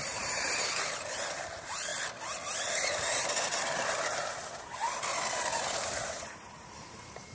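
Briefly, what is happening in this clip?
Four-wheel-drive electric RC stadium truck on a 2S battery driving fast over asphalt: high-pitched whine from the electric motor and gears with tyre hiss, the pitch rising and falling as it speeds up and slows through repeated passes.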